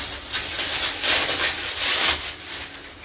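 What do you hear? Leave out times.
Plastic packaging crinkling and rustling in irregular bursts as it is pulled open and unwrapped by hand.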